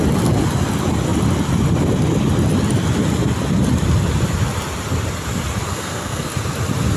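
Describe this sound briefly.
Wind buffeting the microphone in a loud, fluttering low rumble, over the wash of surf breaking on the reef.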